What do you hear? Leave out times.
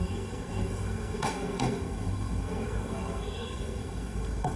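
Tactile push-button switches on a 4x4 matrix keypad clicking as single keys are pressed and released: five pairs of sharp clicks.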